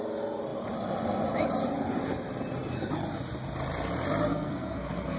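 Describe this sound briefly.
Dodge Viper V10 engines accelerating past one after another, each revving up with rising pitch as it shifts through the gears.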